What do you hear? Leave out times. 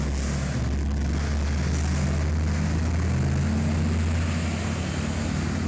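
Heavy diesel truck engines running together in a steady, deep, unbroken drone.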